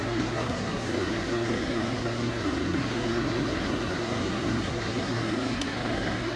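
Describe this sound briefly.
Briggs & Stratton Intech 6.75 OHV single-cylinder engine of a Snapper walk-behind mower running steadily at throttle while the mower cuts grass.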